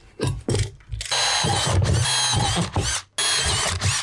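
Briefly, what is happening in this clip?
A few sharp clicks.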